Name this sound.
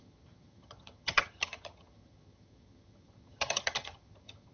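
keyboard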